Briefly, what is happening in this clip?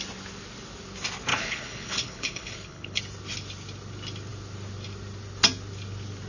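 Light clicks and metallic clinks as a clip-on slide-position guide is fitted onto a trombone's slide, with handling of its parts. The taps are scattered and quiet.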